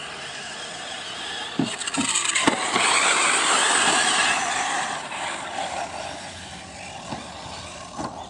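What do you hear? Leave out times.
1:8 scale brushless electric RC buggies driving on a dirt track.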